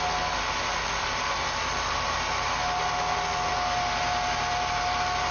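Home-movie film projector running: a steady motor whir with a fixed whine, which grows stronger about halfway through.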